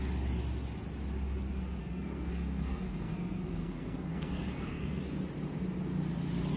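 Road traffic: a heavy truck's diesel engine runs with a steady low hum that drops away about three seconds in as the truck moves off. Motorbikes then pass close by, twice swelling and fading.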